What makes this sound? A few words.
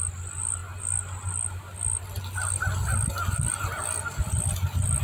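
insect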